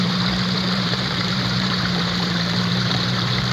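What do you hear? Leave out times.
Irrigation water trickling and flowing through a small channel between rice paddies, a steady rushing wash.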